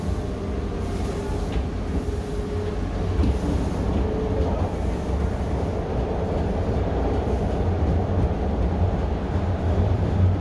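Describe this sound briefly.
Bombardier T1 subway train running along the line, heard from inside the car: a steady heavy rumble of wheels on rail, with a faint whining tone over it.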